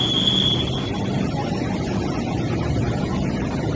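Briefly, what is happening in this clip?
MTR Light Rail vehicle rolling past at close range, a steady low rumble of wheels on rail and traction equipment.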